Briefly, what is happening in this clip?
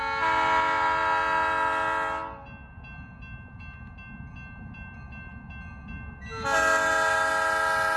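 Diesel locomotive's multi-chime air horn sounding the grade-crossing signal, two long blasts, a short one and a final long one, over a crossing bell ringing steadily. The locomotive's engine and wheels rumble louder as it draws up to the crossing during the last blast.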